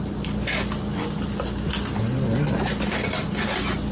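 Cardboard shipping-box flaps being opened and a styrofoam lid lifted out, heard as scattered light scrapes, rustles and taps.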